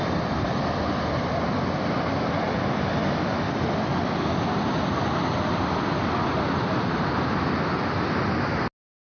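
Mountain waterfall and stream rushing over rocks, a steady loud rush of water that cuts off suddenly about eight and a half seconds in.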